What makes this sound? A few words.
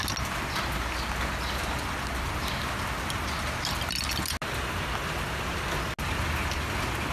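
snail shells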